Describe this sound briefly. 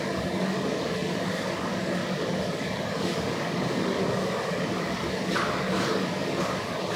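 Steady roar of lit gas stove burners under large cooking pots, with a constant low hum underneath.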